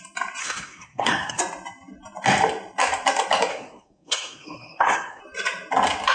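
Plastic socket blocker being handled and pressed onto a wall outlet: a string of about ten irregular small plastic clicks and rustles.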